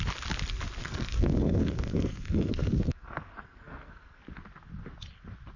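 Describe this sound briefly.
A hiker's footsteps and trekking-pole tips tapping on a gravel path, a run of short irregular clicks.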